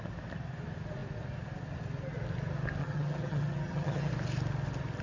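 Low, steady engine drone, growing louder over the second half.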